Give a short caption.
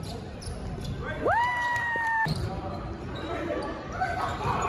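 A basketball being dribbled on a hardwood gym floor, with shouts from players and spectators echoing in the hall.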